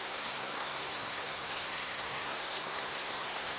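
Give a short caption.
Rain falling steadily on a surface, an even hiss of drops.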